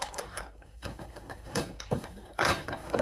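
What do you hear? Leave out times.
Hard plastic clicking and clattering as toy subway train track pieces and cars are handled and pulled out of a plastic packaging tray. The clicks come in short irregular clusters with quiet gaps between.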